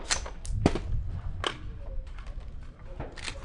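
Rifle shots on an outdoor firing line: several sharp reports at irregular intervals, the loudest right at the start.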